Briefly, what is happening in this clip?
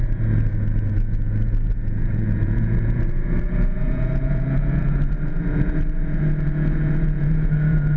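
Suzuki GSX-R600's inline-four engine running at steady cruising revs, heard from the bike itself.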